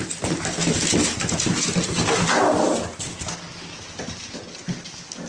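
Irish Jack Russell Terrier puppies play-fighting: scuffling and scrabbling with small puppy whines mixed in. It is busiest in the first three seconds, then quieter.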